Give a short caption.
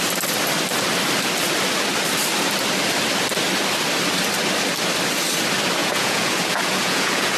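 A steady rushing hiss, with a few faint, sharp clicks scattered through it.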